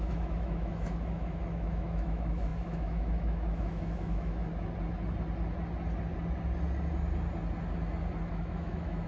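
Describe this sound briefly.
Diesel locomotive engines giving a steady low rumble with a hum.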